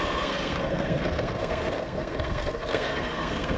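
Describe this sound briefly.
Talaria Sting electric dirt bike ridden along a bumpy dirt trail: the electric motor's whine rising and falling with the throttle, over a low rumble, with frequent rattles and knocks from the bike over bumps.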